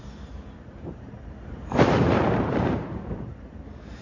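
A sudden rush of noise on a close phone microphone about two seconds in, lasting about a second and fading, over faint hiss.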